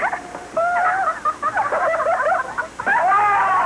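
High-pitched giggling laughter, rising and falling in pitch, growing louder in the last second.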